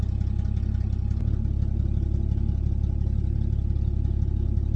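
An old Chevy pickup truck's engine idling steadily.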